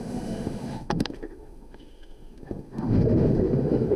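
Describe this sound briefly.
Scuba diver breathing through a regulator underwater.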